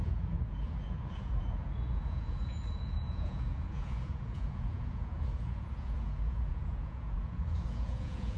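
A loud, steady low rumble with no clear pitch.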